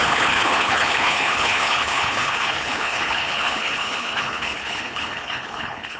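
Audience applauding, loudest at first and dying away over the last couple of seconds.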